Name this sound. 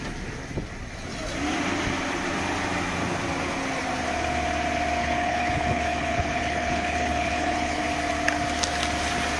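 car engine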